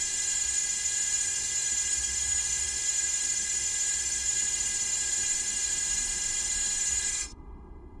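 Electric servo-motor whine of the Curiosity rover's mast head turning, a steady high-pitched whine that drops in pitch and stops about three-quarters of the way through, leaving a faint hum.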